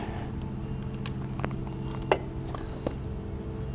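A few light clicks and clinks of small metal tool-kit parts being handled, the sharpest about two seconds in, over a steady low hum.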